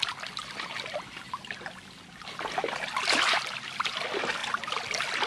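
Small waves washing onto a sandy beach: a fizzing wash of surf that swells and fades, rising twice, about three seconds apart.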